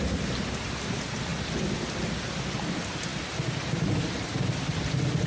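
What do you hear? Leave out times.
Steady heavy rain with deep rolls of thunder.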